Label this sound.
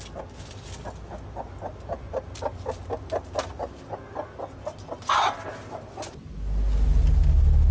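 chicken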